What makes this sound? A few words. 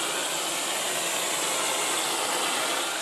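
aerosol can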